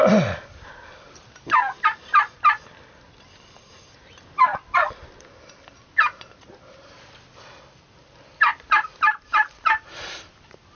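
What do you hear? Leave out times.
Farmyard fowl calling in several short bouts of quick repeated notes. A few sharp snaps come from hoof nippers cutting the pig's overgrown claws.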